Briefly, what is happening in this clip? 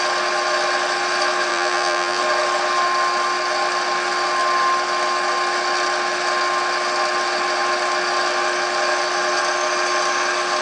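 Wood lathe running at a steady speed, its motor giving an even whine made of several steady tones.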